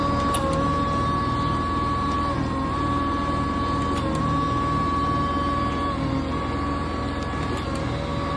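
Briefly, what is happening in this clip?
Jones & Shipman horizontal surface grinder running.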